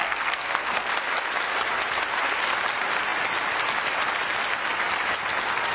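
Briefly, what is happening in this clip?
A concert hall audience applauding steadily as an orchestral performance ends.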